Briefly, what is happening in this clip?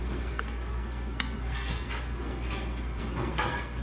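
Scattered light clicks and clinks of metal chopsticks and tableware.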